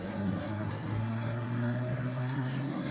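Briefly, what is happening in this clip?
Street traffic: a steady hum of passing vehicles.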